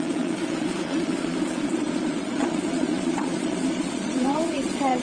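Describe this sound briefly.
Sliced bell peppers and onion sizzling in hot oil in a nonstick wok while a wooden spatula stirs and scrapes them, over a steady low hum.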